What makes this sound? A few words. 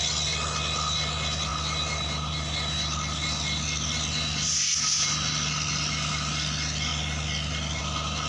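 diesel locomotive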